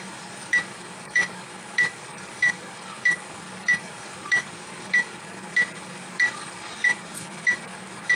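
A workout app's exercise timer ticking: short, high, click-like beeps evenly spaced about one and a half per second.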